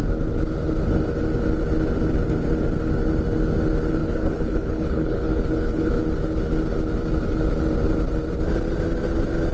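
Engine and propeller of a P&M Quik weight-shift flexwing microlight running at a steady cruise power, a constant drone, with rushing wind over the open cockpit.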